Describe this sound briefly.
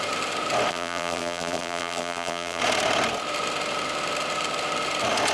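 Milling machine cutting aluminium plate with an indexable end mill: a steady whirring cutting noise.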